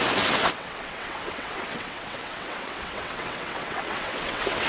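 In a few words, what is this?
ocean waves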